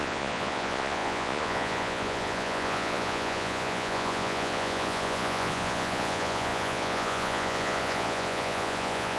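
Steady, even noise of a large indoor water-park hall: running water from slides and pools blending with faint distant voices.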